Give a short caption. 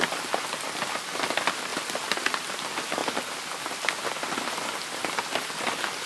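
Steady rain falling, a constant hiss scattered with many small drop ticks.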